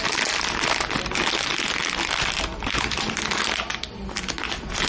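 Clear plastic bag of computer cables crinkling as it is handled and turned over in the hands, with a quieter moment about four seconds in.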